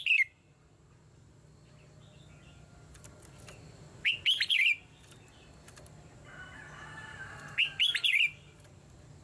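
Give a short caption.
Red-whiskered bulbul singing.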